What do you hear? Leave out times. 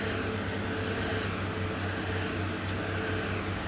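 Diesel engine of heavy road-building machinery running steadily, a constant low drone with a steady hum.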